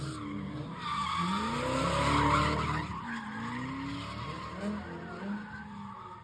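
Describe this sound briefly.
Car engines revving up and down over and over while the tyres squeal and skid, as at a street sideshow where cars spin donuts.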